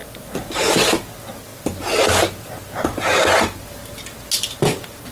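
Shrink-wrapped cardboard trading-card boxes sliding against one another: four short swishes about a second and a half apart, then a couple of clicks and a sharp knock near the end.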